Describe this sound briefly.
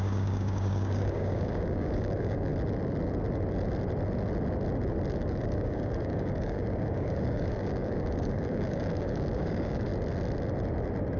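Motorcycle engine running at road speed under heavy wind rush over the microphone, the rush loudest for most of the stretch.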